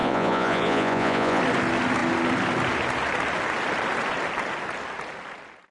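Audience applauding, dense and even, fading out near the end. A few held tones sound beneath the applause in the first half.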